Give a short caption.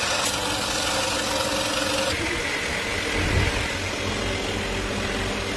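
Steady running of a motor-driven machine in an aluminium-casting workshop, with a low hum under a noisy rush. Its level jumps abruptly several times.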